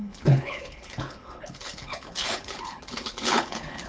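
A dog whining outside a closed door, over the crinkling and tearing of a foil trading-card pack wrapper.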